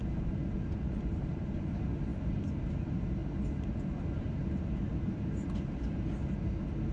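Airliner cabin noise while taxiing: a steady low rumble of the engines and the rolling undercarriage, with one sharp click a moment in.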